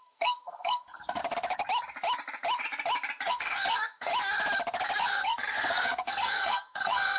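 White-breasted waterhens calling: a fast run of short, repeated hooked notes, about two and a half a second, which about a second in becomes a dense, harsh chorus of overlapping calls.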